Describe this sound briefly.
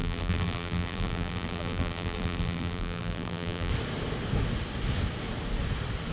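Grand Geyser, a fountain-type geyser, erupting: a steady rushing of water jetting up and splashing back down, with wind rumbling on the microphone.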